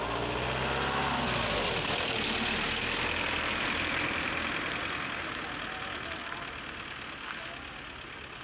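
A Volkswagen Golf hatchback drives past close by and away, its engine note falling as it passes and its tyres hissing on the wet road. The sound builds to its loudest about two and a half to three and a half seconds in, then fades slowly.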